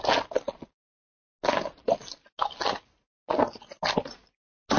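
Foil wrapper of a Panini Contenders football card pack crinkling and tearing as it is ripped open by hand, in about five short crackling bursts with brief pauses between.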